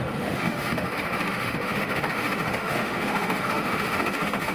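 Ice shaver machine running steadily, shaving a block of ice into snow for a snow cone.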